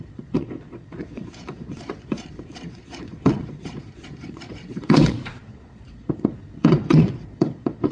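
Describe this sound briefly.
Screws being turned by hand with a screwdriver through a plastic thermostat subplate into wall anchors: irregular clicks and knocks, a handful of them louder than the rest.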